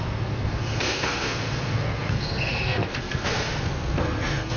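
Squash rally: a ball smacked by racquets and against the court walls, sharp strikes about a second apart, with short high squeaks from shoes on the wooden floor over a steady low rumble.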